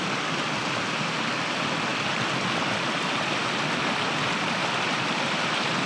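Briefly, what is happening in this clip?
Shallow stream rushing over rocks in a steady, even rush of water.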